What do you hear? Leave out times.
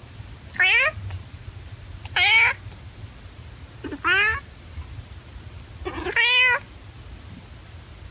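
Male Siamese cat meowing.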